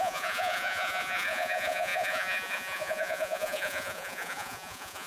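Birds calling: two runs of quick, low, repeated notes, about five a second, with higher chirping over them. The calls fade away over the last two seconds.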